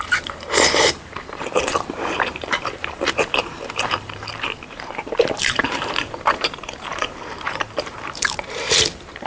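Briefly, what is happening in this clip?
Close-miked biting and chewing of fried Filipino street food, including orange-battered kwek-kwek, with irregular sharp crunches.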